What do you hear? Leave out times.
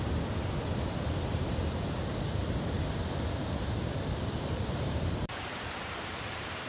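Waterfall and white-water torrent rushing loudly and steadily.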